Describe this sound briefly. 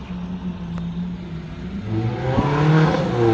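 Ferrari F430's V8 engine accelerating.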